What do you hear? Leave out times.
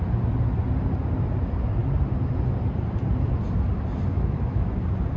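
Steady low engine rumble over a haze of background noise.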